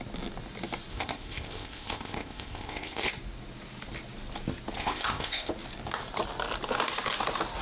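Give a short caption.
Cardboard and clear plastic packaging of an action-figure box being handled and opened.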